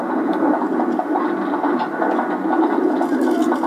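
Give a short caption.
Roller coaster train running along its steel track: a loud, steady rumbling rattle with scattered sharp clicks.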